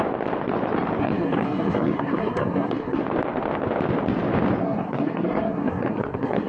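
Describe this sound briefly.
Aerial fireworks shells bursting overhead: a dense, rapid string of sharp bangs and pops.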